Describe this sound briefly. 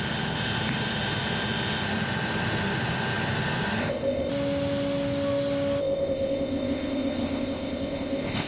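CNC router spindle running and cutting a wood panel: a steady machine whine over a rushing noise, its pitch shifting abruptly several times as the cut goes on.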